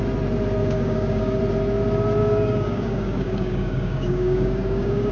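Kubota tractor with its snowblower running and throwing snow: a steady engine drone with a whine over it. The whine sags a little in pitch about two and a half seconds in and climbs back near the end.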